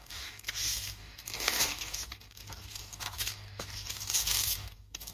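Clear plastic cover film on a diamond painting canvas crinkling and rustling as it is smoothed down over the sticky canvas by hand and with a plastic scraper. It comes in several uneven swipes.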